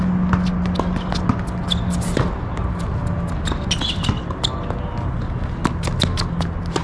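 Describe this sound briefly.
Tennis ball play on a hard court: a string of sharp, irregularly spaced knocks from the ball coming off racquet strings and bouncing on the court, over a steady low hum.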